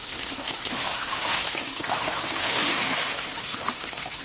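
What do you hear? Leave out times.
Water running and splashing in a steady rush that swells and eases irregularly.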